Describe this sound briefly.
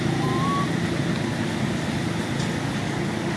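Steady low background rumble.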